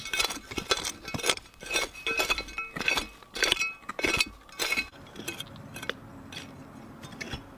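A serrated metal hand digging trowel raking and chopping through hard-packed, debris-filled dirt, with a quick run of scrapes and clinks as the blade strikes hard bits in the soil. The strokes come thick for about five seconds, then thin out and grow fainter.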